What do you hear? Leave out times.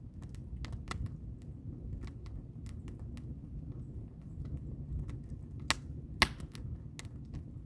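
Wood fire crackling: irregular sharp pops and snaps from burning logs and green conifer boughs, with a few louder pops now and then.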